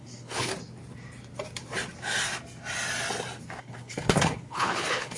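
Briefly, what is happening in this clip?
Cardboard box and its inner packaging tray being opened and slid apart by hand: irregular rubbing and scraping, with several sharp knocks.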